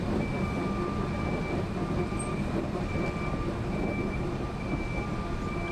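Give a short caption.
Railcar mover running while it moves an R77E electric locomotive along the track, its warning beeper sounding an even, high repeating beep.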